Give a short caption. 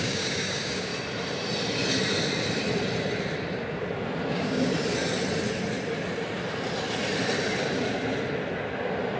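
Passenger coaches of an intercity train rolling past on the rails: a steady wheel-on-rail rumble and clatter that swells each time a coach goes by.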